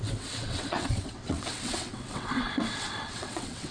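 Hands rolling yeasted flatbread dough into a rope on a floured wooden board: faint rubbing with a few soft taps, the sharpest a little before three seconds in.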